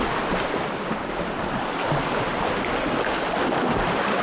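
Sea surging and washing over a rocky shore ledge, a steady rush of surf that swells near the end, with wind on the microphone.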